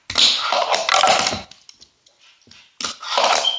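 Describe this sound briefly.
Small hard objects being handled and set down on a countertop.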